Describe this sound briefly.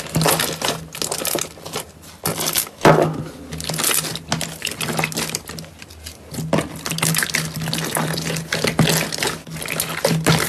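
Hands kneading, squeezing and stretching slime: a steady run of wet squelches, sticky clicks and crackling pops.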